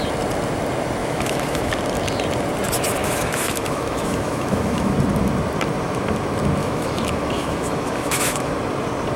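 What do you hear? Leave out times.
A car running.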